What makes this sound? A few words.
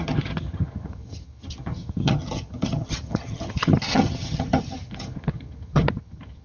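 car door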